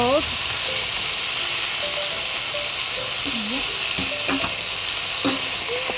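Chicken, onions and garlic sizzling in olive oil in a wok, stirred with a wooden spatula that knocks and scrapes against the pan now and then.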